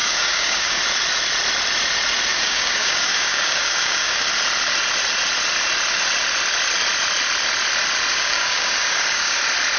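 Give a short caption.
Angle grinder grinding steel steadily, rounding off the edges of a welded steel plate.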